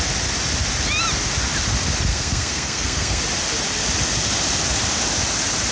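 Surf breaking and washing up a sand beach: a steady rushing noise with a low rumble. A short distant voice calls out about half a second in.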